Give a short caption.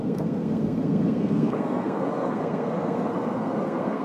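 Airliner cabin noise during takeoff.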